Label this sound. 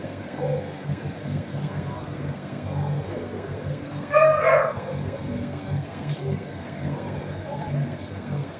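dog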